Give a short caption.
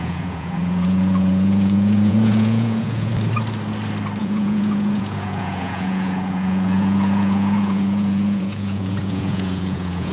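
1987 Dodge Shelby CSX's turbocharged 2.2-litre four-cylinder engine heard from inside the cabin on an autocross run.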